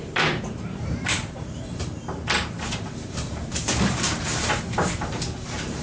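Wooden shape-puzzle pieces knocking and clacking against a wooden form board and the tabletop as they are picked up and set down, in a string of irregular sharp knocks.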